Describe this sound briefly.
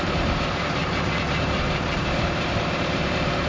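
JCB 3CX backhoe loader's diesel engine running steadily while its hydraulic arm lifts a narrowboat rudder.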